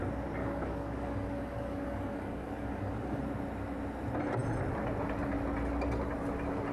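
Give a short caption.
Komatsu PC100-6 hydraulic excavator's diesel engine running under load with a steady hum, while the machine turns on its steel tracks with clanking and clatter.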